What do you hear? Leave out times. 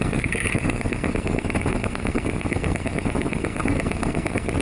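Muffled underwater sound heard through a camera's waterproof housing.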